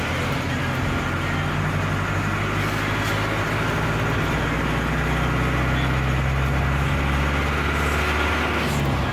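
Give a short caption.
Air-cooled Deutz F4L912 four-cylinder diesel of an Otokar M-2000 minibus, heard from inside the cab while driving.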